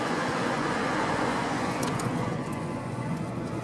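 Steady road and tyre noise of a car driving, heard from the moving car, with a brief click about two seconds in.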